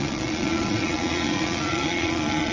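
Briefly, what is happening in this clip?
Home-built CNC router's spindle running with a steady hum.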